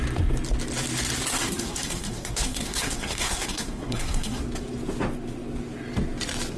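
Trading-card pack wrappers and cards being handled: irregular crinkling and rustling with small scattered clicks. A steady low hum runs underneath.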